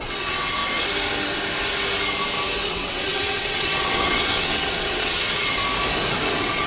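A steady jet-like roar from a 1960s tokusatsu soundtrack, with faint held tones in it. It drops briefly about a third of half a second in.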